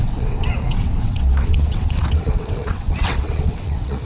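Wind rumbling on the microphone, with scattered faint clicks and a louder knock about three seconds in.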